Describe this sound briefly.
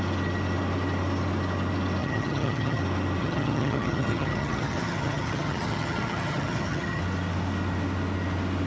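Schramm 450WS well-drilling rig's diesel engine running steadily under load while air-rotary drilling at about 570 feet, with a low, even hum.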